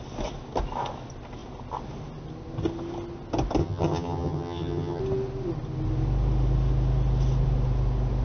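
A few clicks, then a small electric motor hums steadily for about three seconds. About five and a half seconds in, a car's low steady rumble starts as it pulls forward and runs on.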